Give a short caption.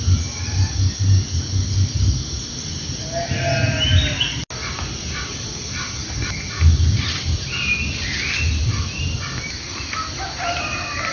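Chickens calling now and then, with a rooster crowing, over a steady high-pitched drone of insects.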